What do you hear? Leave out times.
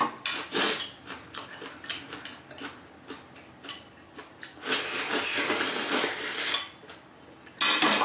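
Eating utensils clinking and scraping against dishes in a run of sharp clicks, with a few longer noisy scrapes.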